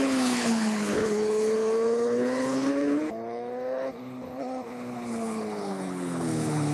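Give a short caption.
Racing motorcycles accelerating hard up a hill-climb course and passing one after another, the engine pitch climbing and dropping again and again with gear changes and passes. The sound cuts abruptly to a different bike a few times.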